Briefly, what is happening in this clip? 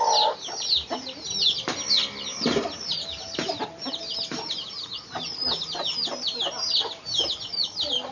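A bird, likely a chick, chirping over and over.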